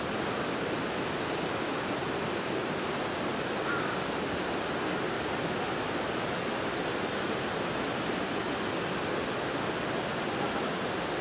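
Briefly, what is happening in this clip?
Steady, even rushing noise without breaks or changes in level.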